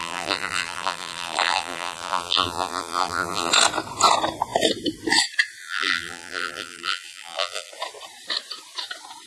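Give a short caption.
Close-miked eating sounds: crisp crunching bites of food and chewing.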